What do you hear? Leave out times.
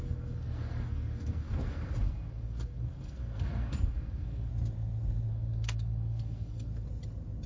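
A car's engine and road noise heard from inside the cabin while driving.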